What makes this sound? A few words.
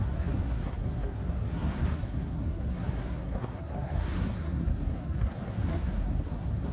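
aircraft wind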